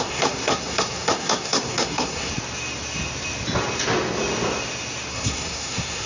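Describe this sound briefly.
Hand hammer striking a steel punch held against a sheet-metal bending machine.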